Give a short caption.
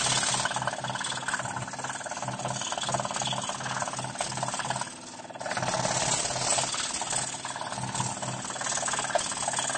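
Scroll saw running, its reciprocating blade cutting fretwork in thin plywood.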